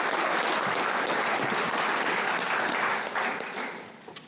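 Audience applauding, a dense patter of many hands that dies away over the last second or so.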